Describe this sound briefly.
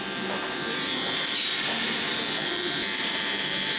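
Electric hair clipper buzzing steadily as it cuts hair close at the nape in a clipper-cut undercut, with a few faint clicks.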